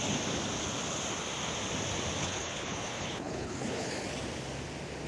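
Sea surf washing and breaking against shoreline rocks, a steady rushing noise; a high hiss in it drops away about three seconds in.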